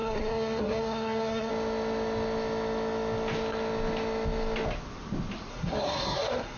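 Stepper motors of a Zen Toolworks 7x12 CNC machine under a TinyG controller whine steadily as the axis creeps at a slow 21 mm/min feed, then stop about four and a half seconds in. About a second later comes a short whine that rises and falls as the axis moves quickly back.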